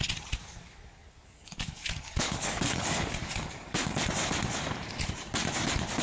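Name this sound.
fireworks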